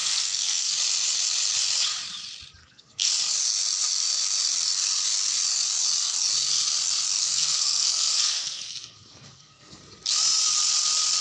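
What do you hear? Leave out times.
Electric angle grinder with a sanding disc running at full speed against the top of a wooden tree-trunk slice: a steady, high whine.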